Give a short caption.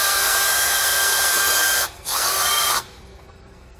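Cordless drill boring holes through an RV baggage compartment door.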